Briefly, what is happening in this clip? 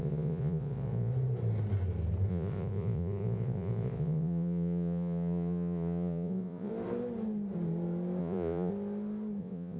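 Car engine heard from inside the cabin.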